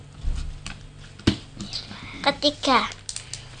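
Slime being kneaded and squeezed by hand, giving a few sharp sticky clicks and squelches, with short bits of a child's voice in between.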